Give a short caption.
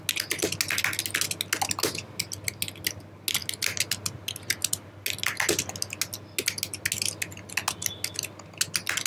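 Fast typing on an Apple keyboard: a dense, irregular run of key clicks.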